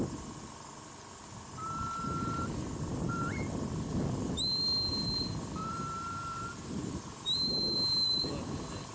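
A sheepdog handler's whistle giving commands to a working border collie: a run of held whistled notes that alternate between a lower and a much higher pitch, one short note snapping upward, over a pulsing low rumble.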